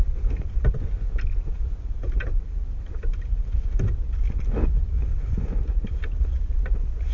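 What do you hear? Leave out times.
Steady low wind rumble on the microphone aboard a small wooden outrigger fishing boat, with scattered knocks and scrapes of gear being handled against the hull.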